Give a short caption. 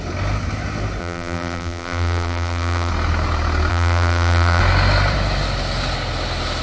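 Tractor engines working a muddy course, the engine note rising and falling under throttle, with abrupt changes where one tractor gives way to another.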